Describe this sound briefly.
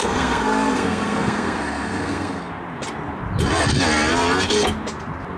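Sterndrive power trim and tilt pump motor running in several short runs as the outdrive is raised and lowered, its whine bending in pitch under load, with a sharp click at each start and stop.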